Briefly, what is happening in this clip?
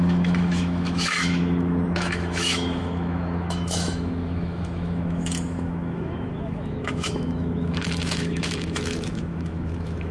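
Scattered clinks and knocks of metal camping gear being handled.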